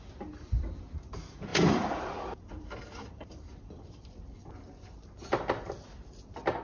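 Philips Airfryer XXL basket drawer pulled open with a clunk about one and a half seconds in, then a few soft knocks as breaded chicken pieces are laid on the mesh basket.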